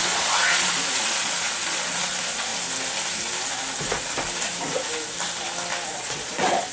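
Hot oil and beef grease sizzling in a frying pan, a steady hiss that slowly dies down, with a few faint knocks of utensils.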